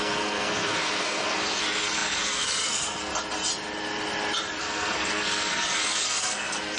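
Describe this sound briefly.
CNC metal-spinning lathe running with a steady motor hum while its forming roller presses a spinning copper disc over the mandrel. The roller makes a rough rubbing and scraping noise that swells and eases several times.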